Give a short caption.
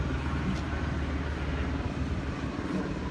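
A steady low engine drone over general street noise.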